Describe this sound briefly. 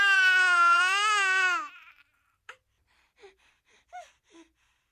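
Infant crying.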